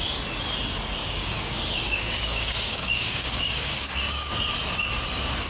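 Roosting colony of spectacled flying foxes calling: many short, high squawks and chirps overlapping one another, over a steady low rumble.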